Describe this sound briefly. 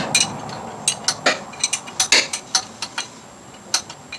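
Hand ratchet clicking in short irregular runs of quick ticks as the motor mount bracket bolts are run in and tightened.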